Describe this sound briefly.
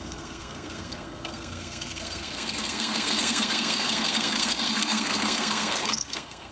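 Drill press running, its twist bit cutting a hole through a piece of metal angle clamped in a machine vise, with occasional clinks.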